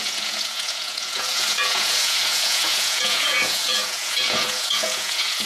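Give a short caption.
Sliced onions sizzling as they fry in ghee, stirred with a spoon that knocks sharply against the pot a few times.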